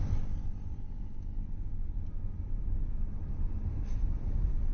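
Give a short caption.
Wind buffeting through an open car window over low road rumble from a car at highway speed.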